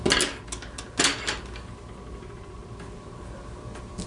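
A few short clicks and scrapes of a drawing pencil being handled in the first second and a half, then faint room tone.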